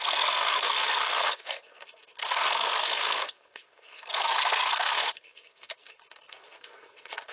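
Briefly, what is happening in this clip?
A hand file rasping across a wooden handle block clamped in a vise, in about six long strokes with short pauses between.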